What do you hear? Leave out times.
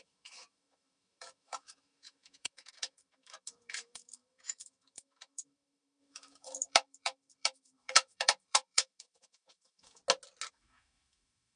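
Irregular clusters of sharp clicks and clatters as small metal and wooden jig parts are handled and set down on a box and steel bench, with short quiet gaps between them.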